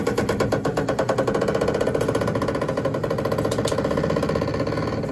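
Motorized flue vent damper on a Weil-McLain gas steam boiler, its small geared motor running as it drives the damper open: a steady hum with a rapid, even ticking that dies down about four and a half seconds in.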